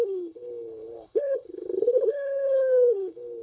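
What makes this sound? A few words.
dove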